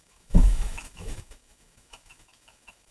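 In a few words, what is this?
spindle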